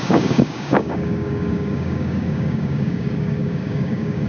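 Wind buffeting the microphone over the rushing wake of a yacht under way. About a second in it gives way to the yacht's machinery heard from inside a guest cabin next to the engine room: a steady low hum with a faint even whine over it.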